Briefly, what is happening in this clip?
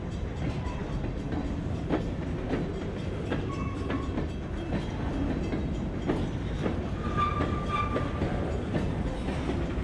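Vermont Railway freight train of covered hopper cars and bulkhead flatcars rolling past, wheels clacking steadily over the rail joints under a continuous rumble.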